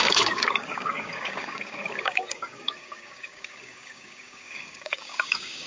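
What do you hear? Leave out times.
Scuba diver breathing underwater through a regulator.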